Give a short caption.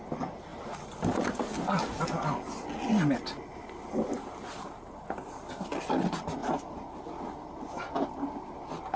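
Close-up scuffling and handling noise of a body-worn camera, with irregular clicks and knocks and brief muffled voice sounds, as a handcuffed man is moved into the back seat of a patrol car.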